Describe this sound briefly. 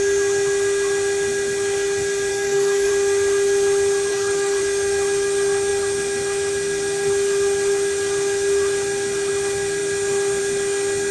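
Homemade CNC router's 2.2 kW spindle running at speed with a steady high whine while its engraving bit mills circuit traces into a copper-clad PCB board.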